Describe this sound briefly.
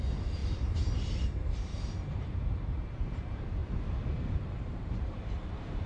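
A train rolling past.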